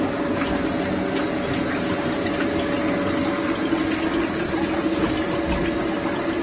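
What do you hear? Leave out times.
Small garden water feature running: water trickling and splashing steadily from pot to pot down a water butt into a bucket, with a steady hum underneath.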